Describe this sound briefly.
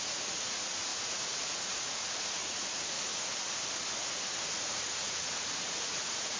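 Man-made waterfall pouring down artificial rockwork into a shallow pool: a steady, even rush of falling water.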